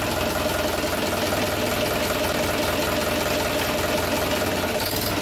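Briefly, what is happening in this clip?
A few faint clicks and knocks.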